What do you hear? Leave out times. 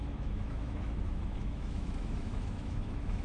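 DAF truck's diesel engine running as the truck drives slowly, heard from inside the cab: a steady low drone.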